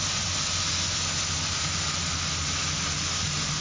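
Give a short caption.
Engine of the vehicle being ridden in, heard from on board and running with a steady low drone.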